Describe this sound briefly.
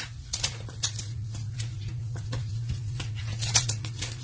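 A stack of Mosaic football cards being flipped through by hand in nitrile gloves: scattered light clicks and slides of card stock. A steady low hum runs underneath.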